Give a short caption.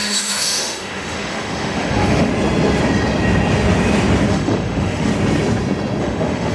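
Wisconsin Southern freight train passing at speed.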